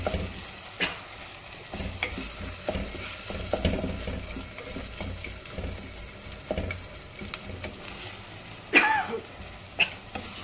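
A wooden spatula stirs and scrapes tomato and onion masala frying in oil in a clay pot, over steady sizzling. The tomatoes are softening and the oil is starting to separate. About nine seconds in comes the loudest sound, a sharp scrape with a falling squeal.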